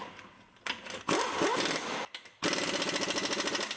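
Air impact wrench running lug nuts onto a truck's wheel studs: a short run about a second in, then a steady rapid hammering for about a second and a half past the middle, stopping near the end.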